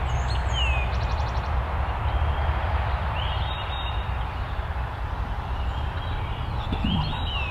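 Songbirds singing short, high phrases, a few near the start and again near the end, over a steady rushing background noise with a low rumble underneath.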